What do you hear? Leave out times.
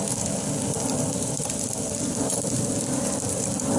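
Hamaguri clams sizzling on a wire grill over campfire embers as their juices boil against the hot shells, with scattered crackles from the fire.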